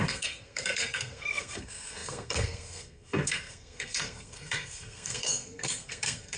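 Steel wrench clicking and clinking on the front axle nut of an electric scooter's wheel as the nut is worked round, a string of irregular sharp metal clicks and knocks.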